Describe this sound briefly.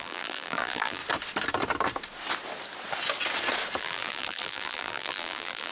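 Irregular rustling and crackling from handling.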